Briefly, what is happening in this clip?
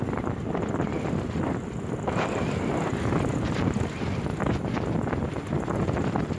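Wind buffeting the microphone at riding speed, a dense, steady rumble, with motorcycle engine and road noise running underneath.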